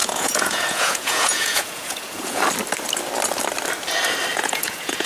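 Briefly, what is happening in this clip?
Shallow pond water splashing and trickling as a beaver is worked out of a trap and the trap is reset, with scattered clicks and knocks from the handling.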